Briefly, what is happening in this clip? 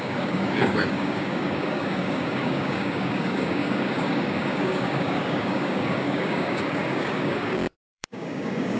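New York subway train running along the elevated track, a steady rumble heard from inside the car.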